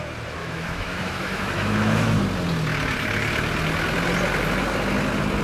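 A motor vehicle's engine growing louder as it comes closer, then running steadily, its pitch rising and falling once about one and a half seconds in. A rushing hiss joins about two and a half seconds in.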